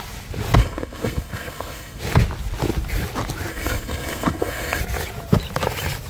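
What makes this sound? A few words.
tool strikes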